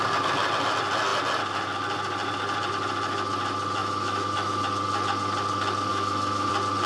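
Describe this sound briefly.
Drill press running steadily with a constant high whine while drill bits cut into 5 mm steel plate.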